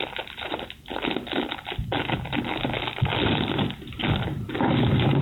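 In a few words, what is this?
plastic bag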